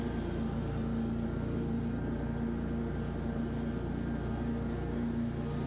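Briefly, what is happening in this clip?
Stand-on commercial lawn mower engine running steadily at a constant pitch while the mower travels across the lawn.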